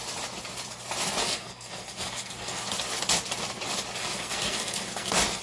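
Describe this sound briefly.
Plastic bag wrapping and bubble wrap crinkling and rustling as they are handled and pulled off a packaged part.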